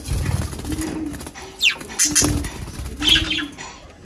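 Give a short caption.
Budgerigars giving sharp chirps.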